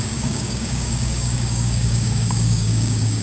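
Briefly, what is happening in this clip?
A steady low engine drone running throughout, with a constant thin high tone above it.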